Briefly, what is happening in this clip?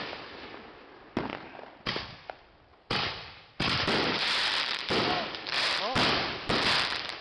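Excalibur consumer aerial firework shells bursting in quick, irregular succession: about a dozen sharp bangs, each trailing off in echo.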